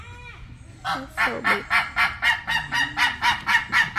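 A large bird calling in a rapid run of loud, evenly spaced calls, about four a second, starting about a second in.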